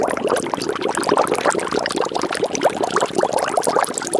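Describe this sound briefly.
Steady bubbling, splashing water: a dense, unbroken run of small drops and pops.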